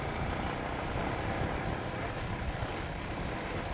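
A motorcycle riding steadily, its engine and tyre noise mixed with a low rumble of wind on the microphone.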